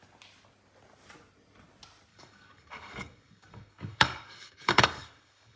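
A ceramic plate being handled and set down on a glass-ceramic cooktop: soft rubbing, then a few sharp knocks, the loudest about three and a half seconds in and a double one about a second later.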